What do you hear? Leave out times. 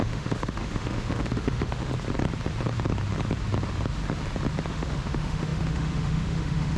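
Heavy rain falling steadily on an umbrella, a dense, even patter of many drops.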